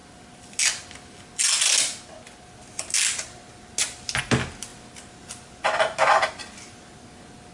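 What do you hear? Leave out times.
Hands handling a hard plastic drone canopy and masking tape on a cutting mat.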